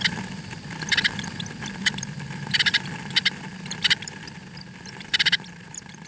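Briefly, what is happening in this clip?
Blue tits in the nest box giving thin, high-pitched cheeps, about a dozen short, irregularly spaced squeaks over a faint low hum.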